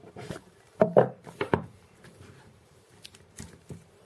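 Hands handling a cardboard presentation box and its insert as it is opened: a scattering of short taps and clicks, busiest in the first two seconds, with quieter gaps between.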